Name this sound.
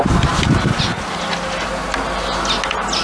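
rolling pin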